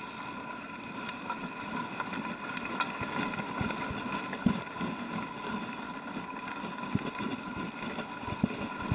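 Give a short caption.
Mountain bike rolling along a dirt and gravel trail, heard from a camera on the rider: rattles and sharp knocks from bumps over a steady humming buzz.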